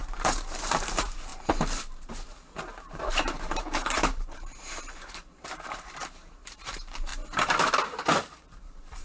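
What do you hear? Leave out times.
Foil trading-card pack wrappers being torn open and crinkled by gloved hands, in repeated bursts of rustling and tearing.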